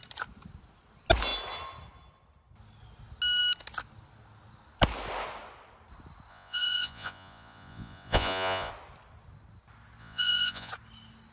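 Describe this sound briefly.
Shot timer beeping.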